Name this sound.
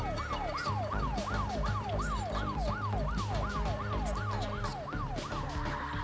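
police siren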